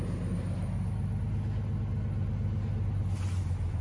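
Truck engine running steadily, heard from inside the cab as a low, even drone. A brief rush of noise comes about three and a half seconds in.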